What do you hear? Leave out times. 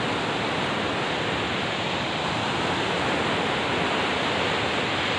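Canal water rushing through the gates of a regulator and churning white below them: a loud, steady rush of water.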